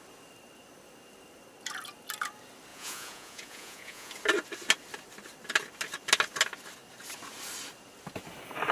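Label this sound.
pouring water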